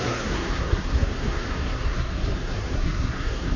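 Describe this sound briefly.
Wind buffeting the microphone in a low, uneven rumble over the wash of small waves breaking on the shore.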